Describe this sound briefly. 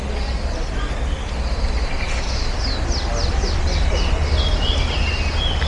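Small songbirds singing and chirping.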